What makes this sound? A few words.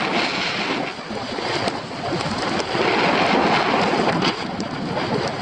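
skis on snow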